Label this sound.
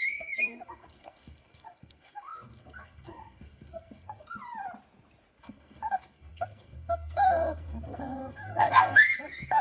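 puppy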